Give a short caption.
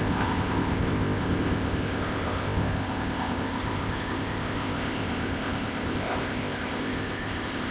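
Off-road vehicle engine running steadily while riding along a dirt road, heard from aboard, with a deep rumble throughout.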